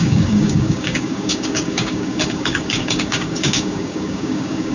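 Fingers typing: a run of quick, light taps in irregular clusters, most of them between about one and four seconds in.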